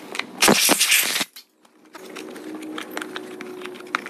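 A short, loud hiss lasting under a second, about half a second in, as a plastic hybrid-battery cooling duct is cleaned. After it come faint scattered clicks and rubbing as the duct is handled and wiped with a rag.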